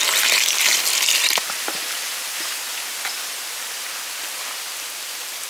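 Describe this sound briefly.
Gloved hands mixing wet wood shavings and a white binder in a plastic bucket.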